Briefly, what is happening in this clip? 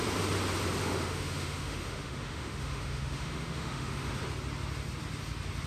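WashTec SoftCare² Pro rollover car wash gantry running through its ShineTecs polish application stage: a steady spraying hiss with machine hum.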